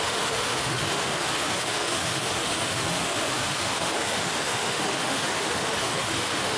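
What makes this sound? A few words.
rain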